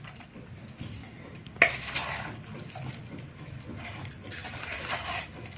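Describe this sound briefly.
A metal spoon stirring and tossing spiced lapsi (hog plum) pickle in a bowl: wet, squishy mixing with scrapes and clinks of the spoon against the bowl.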